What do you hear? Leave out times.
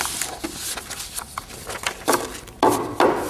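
Handling noises: rubbing and scraping with small clicks.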